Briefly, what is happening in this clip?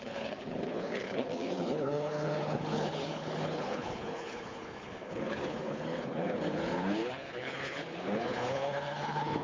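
Several motoball motorcycles revving and running at once, their engines rising and falling in pitch as the riders accelerate and slow around the pitch.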